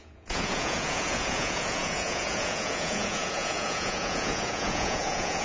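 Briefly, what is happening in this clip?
CNC plasma cutting torch (Z410 table) cutting sheet metal: a loud, steady hiss of the plasma arc and air jet.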